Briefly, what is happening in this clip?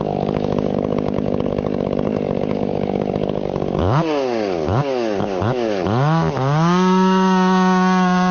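Stihl 500i fuel-injected two-stroke chainsaw held at full throttle.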